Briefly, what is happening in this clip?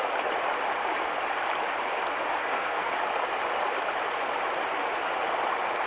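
Shallow stream running over rocks among ice and snow: a steady, even rush of flowing water.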